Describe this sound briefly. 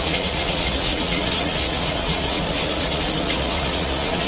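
Fried rice sizzling in a wok over the steady rush of a gas burner, with a metal ladle scraping and tossing it in quick, regular strokes and knocking sharply against the wok a few times.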